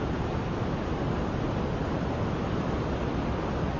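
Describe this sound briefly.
River water flowing in a steady, unbroken rush.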